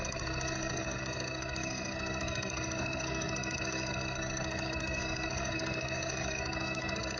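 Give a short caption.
Fuel injector test bench running with six injectors firing at once. It makes a steady, rapid mechanical buzz over a constant hum, unchanging throughout.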